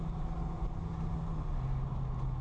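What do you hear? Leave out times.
Peugeot 205 Dimma's turbocharged engine heard from inside the cabin.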